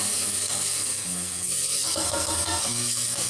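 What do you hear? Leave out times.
Chopped onion and garlic sizzling in olive oil in a stainless steel pot, stirred with a metal spoon that scrapes against the pan.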